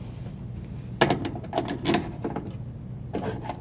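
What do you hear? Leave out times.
A scattered run of short metallic scrapes and clicks as a flathead screwdriver is worked against a metal strain relief nut on a dishwasher's electrical junction box, snugging it tight, while the supply wires are handled.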